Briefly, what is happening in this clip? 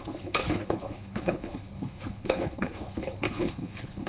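Wooden spatula stirring a shallot, ginger, garlic and green chilli masala around a metal kadai.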